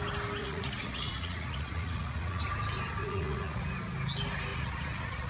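A steady low rumble with a few faint bird chirps scattered through it.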